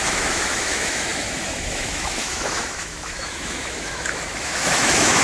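Small waves breaking and washing up the shore in a steady surf. The surf swells louder near the end, then cuts off abruptly.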